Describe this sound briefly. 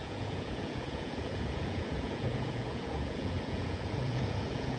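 Steady rush of small surf breaking on a sandy beach, with low wind rumble on the microphone.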